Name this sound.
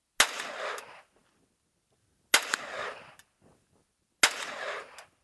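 gunshot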